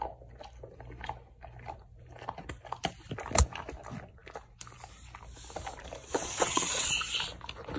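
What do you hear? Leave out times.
A dog chewing a Greenies dental chew: a run of irregular crunches and bites.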